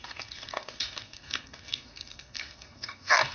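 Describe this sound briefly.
An Alapaha Blue Blood Bulldog puppy chewing and tugging at a plush toy.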